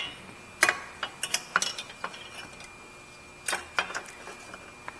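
Irregular light clicks and metallic taps in small clusters with pauses between: hand work fitting a tube with a new gasket back into a water pump.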